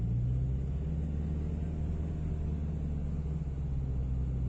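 Off-road vehicle's engine running close to the microphone at steady revs, a deep even drone that barely changes pitch.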